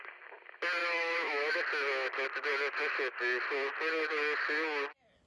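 A loud, pitched voice with a radio-like, band-limited sound, starting about a second in and cutting off suddenly about five seconds in.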